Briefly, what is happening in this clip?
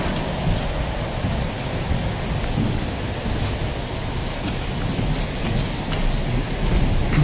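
Steady rushing, rain-like noise of water in a large indoor diving tank hall, with faint voices under it.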